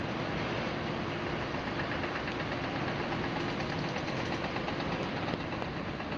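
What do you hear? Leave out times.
Diesel engines of hydraulic excavators running steadily as they dig in mud.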